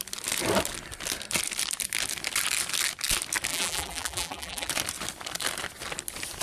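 Clear plastic wrapping crinkling and rustling as a laptop is pulled out of it by hand, in irregular crackles that are loudest around the middle.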